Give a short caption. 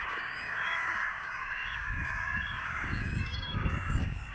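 A large mixed flock of gulls and crows calling over one another in a dense, continuous clamour of short cries and caws, with low gusts of wind rumbling on the microphone.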